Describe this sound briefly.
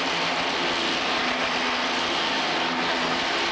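Wooden-shoe copying lathe running: its fast-spinning knives carve a blank of fresh green wood into a clog by tracing a model shoe. The sound is a steady, loud machine whir with a low hum that wavers slightly in pitch.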